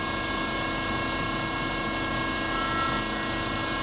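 An old ship's deck crane's hydraulic system running steadily under joystick control. It makes an even mechanical drone with several steady whining tones, and a brief higher whine about three seconds in.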